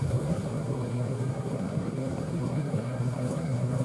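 Steady low hum of a kitchen fan running, with a couple of faint clicks.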